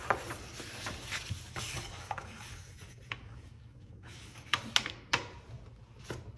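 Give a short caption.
A sheet of paper being handled, folded and pressed flat by hand on a tabletop: irregular rustling and sliding, broken by several sharp clicks and snaps.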